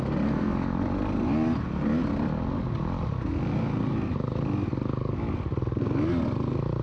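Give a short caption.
Small-bore two-stroke enduro dirt bike engine, heard close up from the rider's on-board camera, its pitch rising and falling over and over as the throttle is worked.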